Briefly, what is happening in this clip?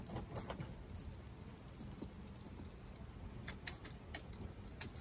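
Dark-eyed juncos pecking and picking through sunflower seeds on a wooden platform feeder: bursts of dry clicks and seed rattling, with brief high chip notes.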